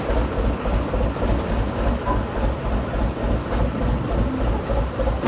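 Narrow-gauge steam train of the Groudle Glen Railway, hauled by the locomotive Walrus, running along the line. A steady low pulse repeats about four times a second, with a sharp knock about five and a half seconds in.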